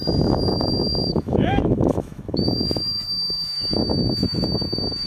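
Two long, steady blasts on a gundog training whistle, each a single unwavering high note, with a pause of about a second between them. Under the whistle, footsteps crunch through snow.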